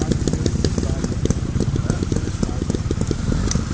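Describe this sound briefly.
Trials motorcycle engine running at low revs, a quick steady pulsing.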